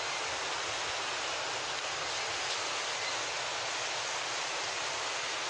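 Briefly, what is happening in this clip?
Muddy floodwater from a canal collapsed by heavy rain, rushing in a steady, even torrent down a street.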